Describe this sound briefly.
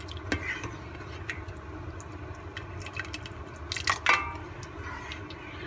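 A metal ladle stirring and scooping in a steel pot of soupy binignit, with liquid running off the ladle, soft clicks and clinks, and a few sharper knocks of the ladle against the pot, over a steady low hum.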